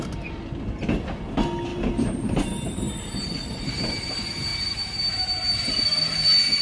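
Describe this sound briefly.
Passenger coaches rolling slowly over the rails: a steady rumble with irregular wheel clicks over rail joints.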